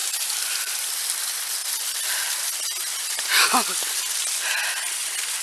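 Steady rain falling on and around the microphone. A brief vocal sound about two-thirds of the way through.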